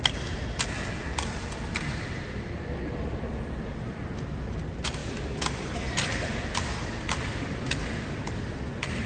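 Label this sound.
marching boots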